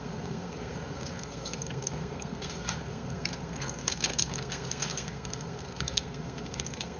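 Mouth sounds of a person eating a slice of cheese: soft, wet chewing clicks and smacks, busiest around the middle.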